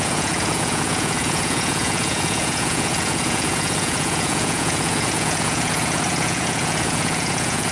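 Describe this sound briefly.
Band sawmill running as its blade cuts through a rosewood log: a loud, even machine drone with a steady low hum that does not change.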